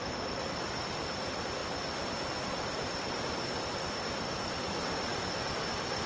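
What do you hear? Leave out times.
Storm floodwater rushing across a street: a steady, even rush of water, with a constant thin high-pitched tone above it.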